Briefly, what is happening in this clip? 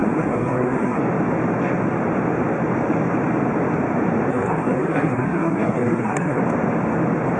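Steady running noise of a Tohoku Shinkansen train travelling at speed, heard inside the passenger cabin.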